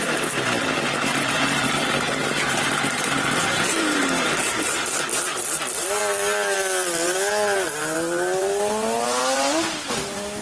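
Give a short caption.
Yamaha RD500LC's water-cooled V4 two-stroke engine accelerating hard through the gears, its pitch climbing and dropping back at each shift.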